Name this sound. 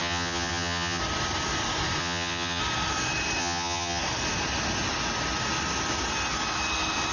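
hair dryer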